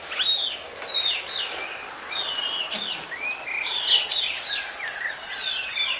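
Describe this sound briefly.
Small birds chirping and twittering in quick repeated runs.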